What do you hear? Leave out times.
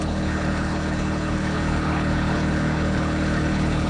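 Small engine running at a constant speed, a steady hum with no change in pitch.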